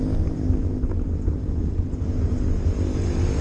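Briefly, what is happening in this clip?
Wind rumbling on a bicycle-mounted action camera's microphone while riding along a street, mixed with the engines of passing motor vehicles.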